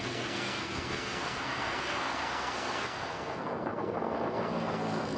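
Steady road traffic noise. About three and a half seconds in it gives way to wind on the microphone, with motor vehicles passing, while riding along a highway.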